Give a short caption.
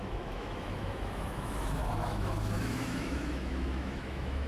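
Road traffic: cars passing close by one after another, each one swelling and fading, about four passes over steady street noise.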